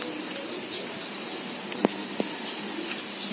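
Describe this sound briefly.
Outdoor background noise.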